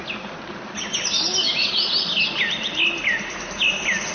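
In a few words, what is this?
bird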